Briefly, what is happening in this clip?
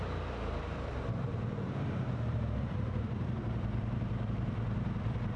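Turbocharged Polaris RZR Pro XP engine running wide-open dyno pulls on its stock tune, as baseline runs. Two pulls are cut together.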